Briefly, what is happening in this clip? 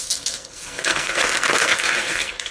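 Kitchen preparation sounds: irregular rustling with clinks and knocks of utensils and dishes.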